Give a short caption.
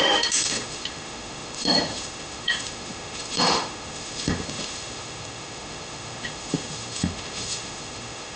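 Metal cutlery cutting through a chicken-and-waffle stack and scraping and clinking on a plate.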